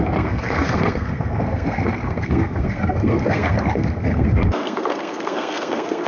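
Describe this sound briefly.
Kayak paddle blades dipping and splashing in the water in an uneven rhythm of strokes, over a rushing wash with wind rumbling on the microphone.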